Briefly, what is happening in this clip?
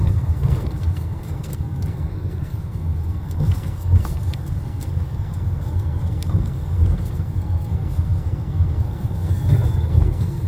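Car cabin noise while driving: a steady low rumble of tyres and engine heard from inside the car, with a few faint clicks.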